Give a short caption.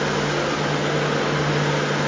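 KONE passenger lift running in its shaft: a steady low motor hum.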